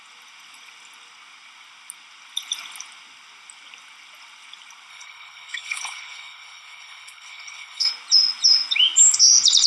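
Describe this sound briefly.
Beavers moving and feeding in pond water, with a few brief soft splashes over a steady high hiss.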